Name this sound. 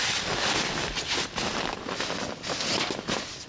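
zipper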